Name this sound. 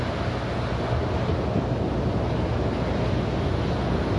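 ambient noise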